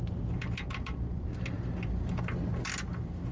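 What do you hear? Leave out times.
Hand ratchet clicking in short bursts as it runs in the oil pan bolts on a Jeep 44RE automatic transmission, with rapid metallic clicks and brief rasping runs of the pawl. A low steady hum runs underneath.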